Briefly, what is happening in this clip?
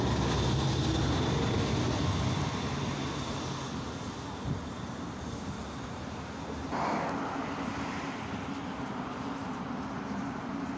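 Pesa low-floor tram pulling into a platform and braking to a stop.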